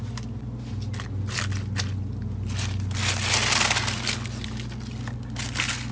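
Wet mustard green leaves rustling and crackling as hands grab and turn them in a plastic colander, with a louder stretch of rustling about three seconds in. A steady low hum runs underneath.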